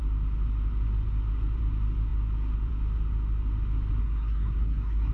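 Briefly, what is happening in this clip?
A light aircraft's piston engine and propeller, heard from inside the cockpit as a steady, loud drone on final approach.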